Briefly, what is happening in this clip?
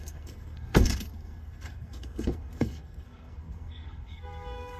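Doors of a 2020 Ford F-150 crew cab being handled.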